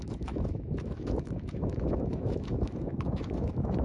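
A horse's hooves stepping on gravelly ground at a slow walk, a run of irregular crunching steps close by.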